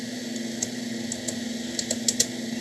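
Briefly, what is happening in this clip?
Scattered light clicks from a hand working a computer mouse and keyboard.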